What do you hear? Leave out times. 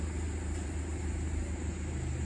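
Steady low background rumble with a hum, unchanging throughout, and a faint steady high whine above it.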